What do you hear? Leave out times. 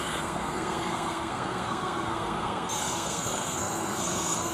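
Boeing 747-400 freighter's four turbofan engines running at taxi power: a steady jet rumble with a constant hum.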